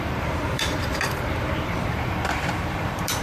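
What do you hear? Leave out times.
Metal kitchen tongs clicking and tapping against a plastic takeout tray as pieces of steak are picked up and moved.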